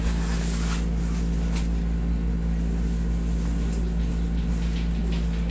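Steady low hum, with a few faint soft clicks and rustles.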